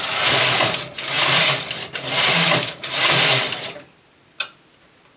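Knitting machine carriage pushed back and forth across the needle bed four times, knitting four rows in the main colour: a swish that swells and fades with each pass. A single sharp click follows about four and a half seconds in.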